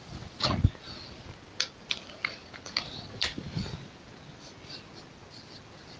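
Whiteboard duster and marker being handled: a dull knock about half a second in, then a run of sharp clicks, the loudest just before three and a half seconds in.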